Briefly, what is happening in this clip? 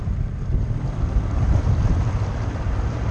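Strong wind buffeting the microphone on a small aluminum fishing boat.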